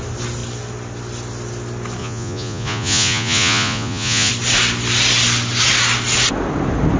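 Water splashing onto a concrete floor, then a long-handled stiff brush scrubbing the wet concrete in loud back-and-forth strokes, about two a second, stopping abruptly near the end.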